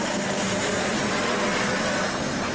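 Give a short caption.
A coupled pair of Tatra T3 trams passing close by: a steady running noise of wheels on rail and the cars' running gear, with faint held tones over it.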